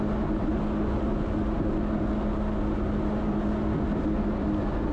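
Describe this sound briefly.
Jet ski engine running steadily at cruising speed under a constant rush of wind and water.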